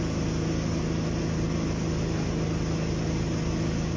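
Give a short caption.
Steady low mechanical hum holding one pitch throughout, with a faint steady high-pitched hiss above it.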